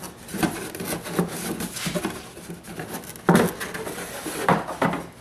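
Ford F150 EcoBoost engine cover being pulled up and popped off its mounts: a string of hard knocks and pops with rustling and rubbing, the loudest about three and a half seconds in.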